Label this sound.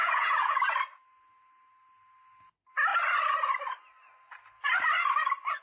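turkey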